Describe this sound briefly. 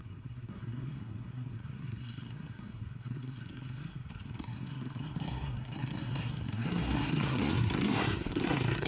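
Dirt bike engine revving in surges as the bike rides over dirt mounds toward the microphone, growing louder.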